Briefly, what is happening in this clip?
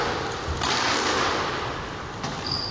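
Squash rally: the ball striking racquets and the court walls in quick succession, each hit ringing on in the enclosed court. Short high squeaks of shoes on the wooden floor come between the hits.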